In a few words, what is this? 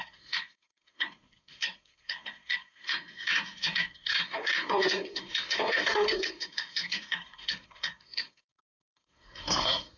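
ratchet wrench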